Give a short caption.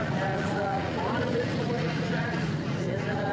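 Several small 110cc dirt bike engines running and revving on the track, their pitch rising and falling as the riders open and close the throttle.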